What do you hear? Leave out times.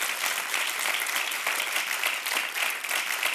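Theatre audience applauding.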